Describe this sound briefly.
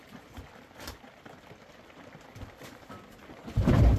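A long-handled shovel knocking and scraping through dry mud-plaster rubble on a hard dirt floor.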